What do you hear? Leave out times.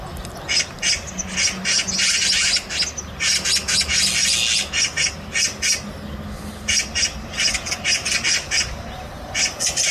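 A flock of magpies, azure-winged and common, giving harsh rasping calls in quick runs: a squabble over places on a power line. A low steady hum runs beneath for part of it.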